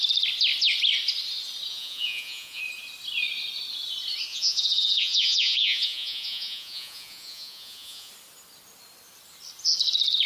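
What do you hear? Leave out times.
A songbird singing.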